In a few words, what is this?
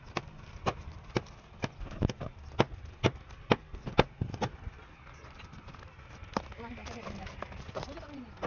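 hammer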